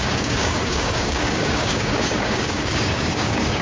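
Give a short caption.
Freight train's loaded flatcars rolling steadily past: a continuous rumble of steel wheels with clickety-clack over the rail joints.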